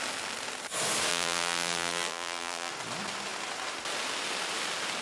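Small pyrotechnic fountain hissing steadily as it sprays sparks, louder from about half a second in.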